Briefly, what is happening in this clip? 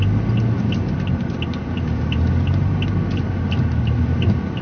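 A car engine running at low speed, heard from inside the cabin.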